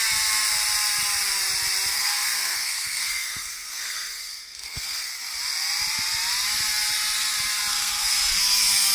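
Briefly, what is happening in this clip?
Stihl MS 181 two-stroke chainsaw with a carving bar, cutting into oak.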